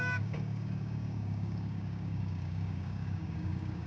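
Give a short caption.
Suzuki Jimny 4x4 engines running in low gear while crawling through brush, with revs rising and falling.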